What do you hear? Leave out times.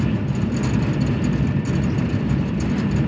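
Passenger train running, a steady low rumble.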